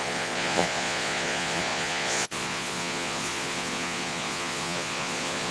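Steady rushing background hiss, with a brief knock about half a second in and a faint, short, high bird chirp about two seconds in; the sound cuts out for an instant just after the chirp.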